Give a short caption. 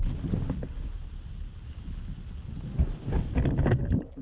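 Wind buffeting the camera microphone, a heavy low rumble, with irregular thuds and rustles of inline skates rolling and striding through grass.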